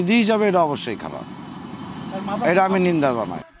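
A man speaking Bengali into a microphone. A motor vehicle runs past in the background, heard most plainly in a pause in his speech from about one to two and a half seconds in.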